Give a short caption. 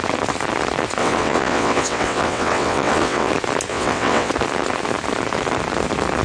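Light rain falling steadily, a dense, even patter of countless drops striking surfaces.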